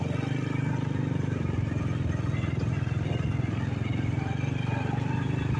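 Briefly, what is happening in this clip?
Motorcycle engine running steadily as the bike is ridden along a rough dirt track, an even low drone with no change in revs.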